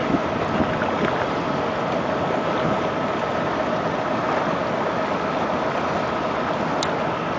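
Steady engine drone over the wash of water and wind, with a couple of faint clicks near the end.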